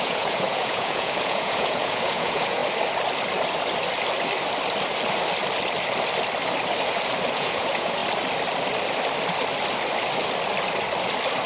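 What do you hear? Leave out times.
Shallow winter stream of snowmelt water running steadily over rocks, an even, continuous rush of water with no breaks.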